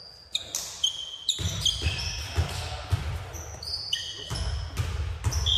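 Sneakers squeaking on a hardwood gym floor as volleyball players shift and move, a string of short squeaks with one longer squeak near the end, over scattered dull thuds.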